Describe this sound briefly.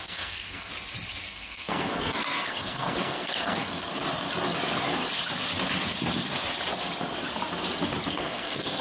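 Kitchen tap running into a sink while dishes and utensils are washed by hand, with occasional clinks and a clatter of items against the sink.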